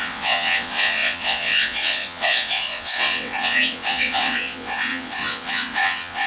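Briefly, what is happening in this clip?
Grated tomatoes frying in hot oil in a non-stick karahi, sizzling while a silicone spatula scrapes and knocks against the pan as it stirs.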